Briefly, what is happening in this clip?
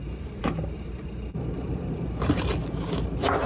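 Chef's knife cutting a red bell pepper on a wooden cutting board: scattered sharp chops.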